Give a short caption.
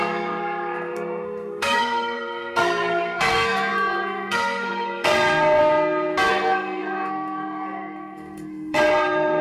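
Five tuned church bells in E-flat, cast by Achille Mazzola of Valduggia in 1951, swinging and sounding a full peal from the electric control unit. Strikes land irregularly, overlapping in long ringing chords.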